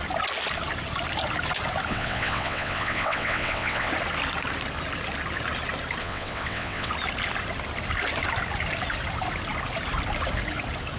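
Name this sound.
water trickle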